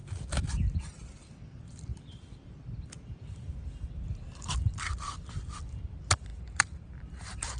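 A large knife slicing rohu fish into steaks on a wooden chopping block: scraping strokes as the blade works through the scaly skin and flesh, in short bunches, with two sharp knocks of the blade on the wood close together past the middle.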